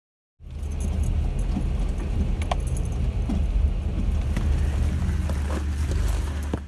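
Jeep driving slowly over a rocky off-road trail: a steady low engine hum with scattered clicks, knocks and rattles. It cuts in about half a second in and stops abruptly near the end.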